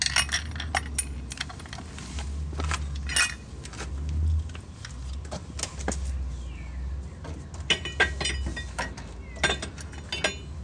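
Scattered metal clinks and taps as a steel clutch bolt, spacer and washer are handled and an aluminium primary clutch is fitted onto a UTV engine's tapered crankshaft, with clusters of clicks near the start, about three seconds in, and in the last few seconds. A low steady hum runs underneath.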